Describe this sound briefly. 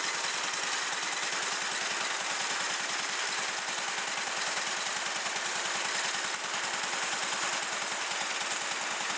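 1935 International LB single-cylinder engine running steadily, its exhaust a rapid, even popping beat.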